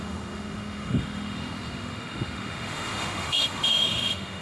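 Motorcycle and scooter traffic running past on a city road, with a high-pitched vehicle horn honking twice, a short toot then a longer one, about three and a half seconds in. A low thump sounds about a second in.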